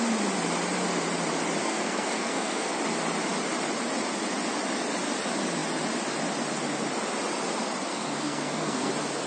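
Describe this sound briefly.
Muddy floodwater pouring over a washed-out concrete road bridge in a loud, steady rush.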